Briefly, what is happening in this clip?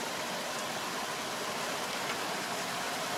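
Niplo drive harrow behind a tractor churning through a flooded rice paddy, a steady rush of splashing muddy water, with the tractor's engine running underneath.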